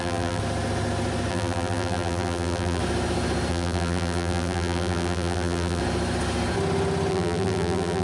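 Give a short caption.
Samsung WD136 front-loading washer-dryer running mid-cycle: a steady machine hum and whine from its direct-drive motor and drum.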